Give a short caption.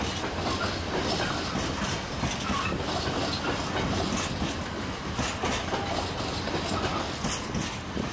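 Container freight train rolling past, its wagon wheels clattering steadily over the rail joints.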